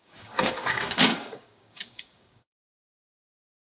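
Plastic vacuum-chamber dome being lifted off its base plate, the vacuum just released: about a second of scraping and knocking, then two short clicks about two seconds in.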